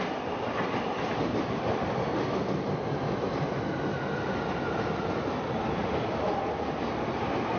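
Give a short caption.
Hankyu electric train passing close at speed: a steady loud rumble of wheels on rail, with clicks over rail joints as it arrives.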